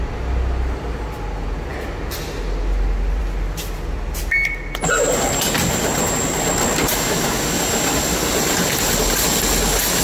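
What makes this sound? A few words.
printing press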